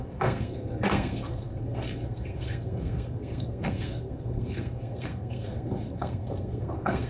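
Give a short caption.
Spatula stirring minced raw beef in a nonstick frying pan on the stove, with irregular soft taps and scrapes against the pan that come in a few short spells with quieter gaps between. The kitfo is being lightly warmed.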